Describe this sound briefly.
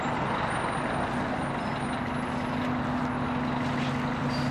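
Steady low hum of an idling vehicle engine under a constant wash of street noise.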